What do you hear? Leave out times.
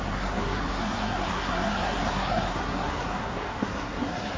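Diesel passenger train running along the platform.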